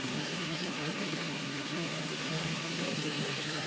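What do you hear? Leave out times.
N scale model freight train running on the layout track: a steady hiss and low hum from the locomotive motors and wheels on the rails, with a faint even whine.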